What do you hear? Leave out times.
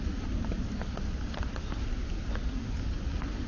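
Rain falling, with many irregular drops tapping and dripping close by over a steady low rumble.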